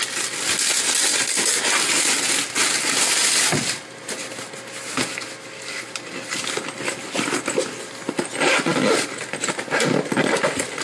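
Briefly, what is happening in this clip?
Plastic packaging crinkling and tearing as a postal mailer and a clear plastic bag are opened by hand.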